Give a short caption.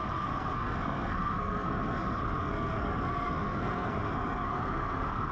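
305 sprint car's V8 engine at racing speed, heard from on board the car. The engine note holds high and steady, with small rises and falls in pitch through the laps.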